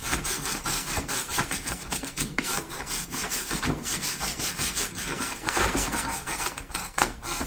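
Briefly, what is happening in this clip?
A toothbrush scrubbing the old leather skin of a fireplace bellows in rapid, short back-and-forth strokes.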